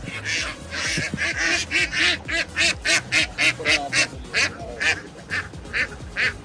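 A flock of country ducks quacking, with many short, rasping quacks overlapping at about two to three a second.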